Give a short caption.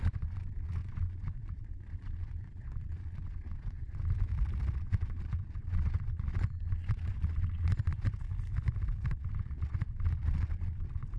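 Wind buffeting the microphone over the rumble and rattle of a bicycle riding on a dirt trail. The noise is steady and low, with small dips and swells in loudness.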